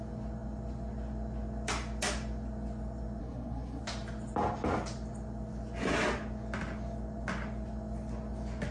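Kitchenware being handled on a counter: a couple of light clicks, then two sharp knocks about a third of a second apart, and a short noisy rustle, over a steady low hum.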